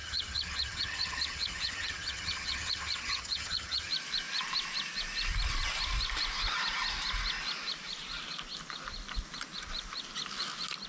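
A rapid, even series of high chirps, about six a second, fading out about seven and a half seconds in, with fainter scattered chirping behind it. A few sharp clicks follow near the end.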